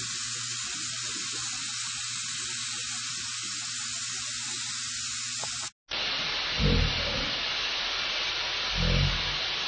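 Steady hiss with a low hum, cut off briefly about five and a half seconds in. The hiss then resumes with dull, low thumps about two seconds apart: a Milford riveter's strokes slowed down in slow motion.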